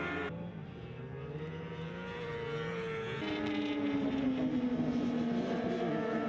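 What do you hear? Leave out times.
Several racing sport motorcycles at high revs, their engine notes overlapping and rising and falling as they accelerate, shift and slow for corners. The sound jumps abruptly a few times where the footage cuts between shots.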